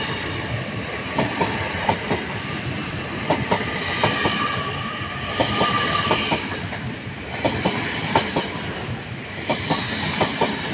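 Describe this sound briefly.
LNER Azuma high-speed train pulling away and accelerating past, its traction motors whining, one tone rising in pitch. Its wheels click over the track.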